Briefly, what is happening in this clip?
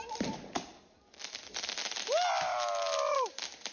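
Fireworks going off.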